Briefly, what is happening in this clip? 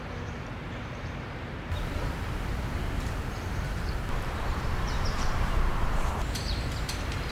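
Outdoor ambience: a steady hiss with faint bird calls.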